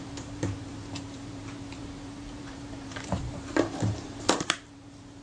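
Small clicks and taps of metal parts on a Kodak Retina IIIc camera being handled during reassembly, scattered at first, with a quick run of sharper clicks between about three and five seconds in.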